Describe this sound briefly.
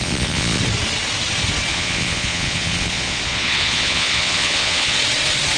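CNC lathe cutting a face groove with coolant spraying onto the spinning workpiece: a steady hiss over a low machine hum.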